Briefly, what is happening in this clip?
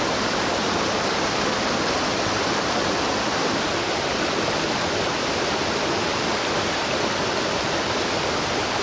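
Waterfall: steady, unbroken rushing of falling water.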